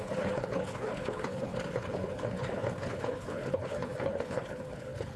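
Steam road roller running as it moves along: a busy mechanical clatter over a steady drone.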